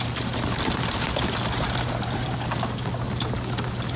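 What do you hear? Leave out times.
A flock of feral rock pigeons cooing and jostling as they feed.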